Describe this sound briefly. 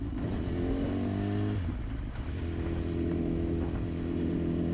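Large motorcycle's engine running under way.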